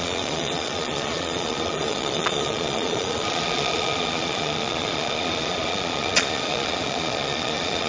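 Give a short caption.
Steady mechanical drone of flight-line machinery with several high, steady whining tones, and three sharp metallic clinks spread through it as a tow bar and chain are hitched to an F-35B's nose landing gear.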